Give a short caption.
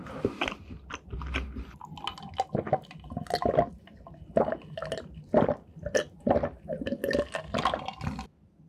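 Close-miked mouth chewing a large mouthful of soft cream and crepe cake: a dense run of wet, sticky smacks and clicks.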